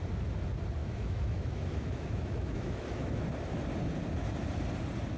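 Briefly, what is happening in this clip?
Sea surf breaking and washing over rocks, a continuous rushing roar with a heavy low rumble, with wind buffeting the microphone.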